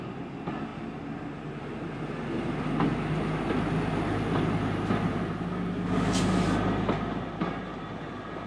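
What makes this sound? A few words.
train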